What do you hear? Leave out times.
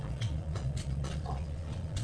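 Scattered light clicks and clinks of plates and spoon as food is handled during a meal, over a steady low hum.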